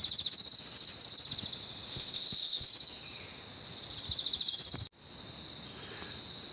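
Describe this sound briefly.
Forest insects chirping in a high, steady chorus.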